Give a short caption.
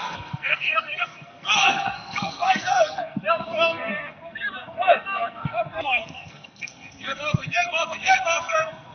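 Voices calling out and talking across a football pitch during play, in short bursts with brief gaps, and a few faint knocks in between.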